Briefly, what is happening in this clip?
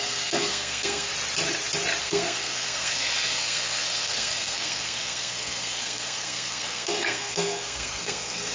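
Long slotted metal spatula scraping and clacking against a metal wok while stir-frying upland kangkong (water spinach), in irregular clusters of sharp, briefly ringing clicks.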